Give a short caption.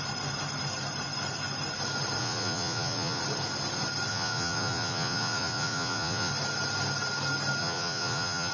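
Metal lathe turning a motorcycle wheel hub while the cutting tool resurfaces the inside of the brake drum: steady machine running with thin, high-pitched ringing from the cut.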